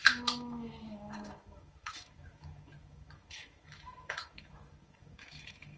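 A short vocal sound just after the start, then a few sharp clicks and faint scattered small handling noises.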